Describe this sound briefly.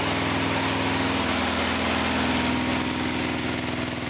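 Kawasaki ER-5's 498 cc parallel-twin engine idling steadily.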